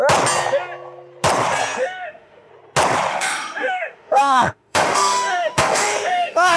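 Pistol shots about a second apart at steel targets, each hit setting the steel plates ringing with a clear metallic tone that hangs on between shots.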